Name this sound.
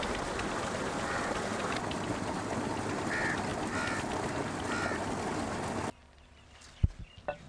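water stream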